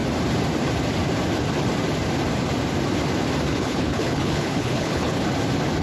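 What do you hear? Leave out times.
A small river in flash flood, its muddy water running fast and churning over rocks: a steady, unbroken rush of water.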